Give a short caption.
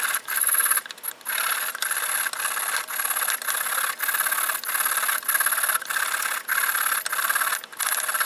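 Table saw blade teeth scraped, one after another, across oiled 240-grit sandpaper, sharpening the blade by hand.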